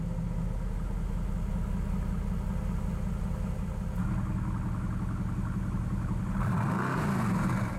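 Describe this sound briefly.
Mercedes-AMG GT's 4.0-litre twin-turbo V8 idling through its quad exhaust.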